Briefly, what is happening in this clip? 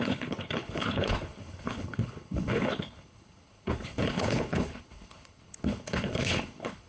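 Rustling handling noise of a fleece blanket moving right against the phone's microphone.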